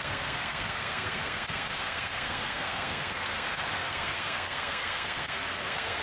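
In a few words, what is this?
rain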